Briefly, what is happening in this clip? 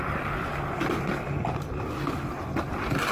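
Hard plastic caster wheels of a child's ride-on toy rolling and rattling over a concrete driveway, with scattered clicks and knocks as it turns.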